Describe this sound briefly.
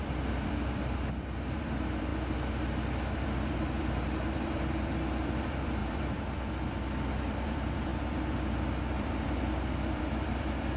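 Truck diesel engine running steadily, driving the hydraulics that open the Vactor 2100 sewer cleaner's rear door and tilt its debris tank up to dump.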